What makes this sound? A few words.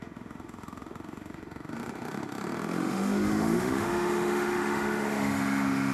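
model airplane engine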